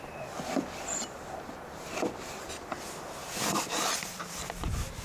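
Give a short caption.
Kitchen knife cutting raw lamb into chunks on a wooden cutting board.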